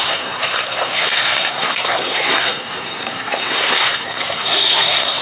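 Footsteps wading through shallow floodwater, splashing and sloshing with each step.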